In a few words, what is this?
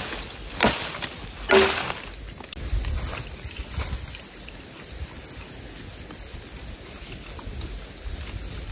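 wood chopping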